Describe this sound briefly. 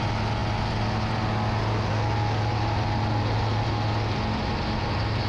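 BRM Citius ultralight aircraft's engine and propeller running at full power for takeoff, with wind rushing over the wing-mounted microphone.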